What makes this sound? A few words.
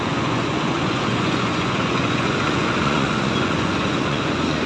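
tractor engine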